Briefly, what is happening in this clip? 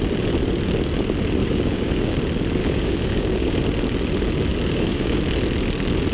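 Light propeller aircraft in cruise: a steady engine-and-propeller drone mixed with wind rushing over the microphone, unchanging throughout.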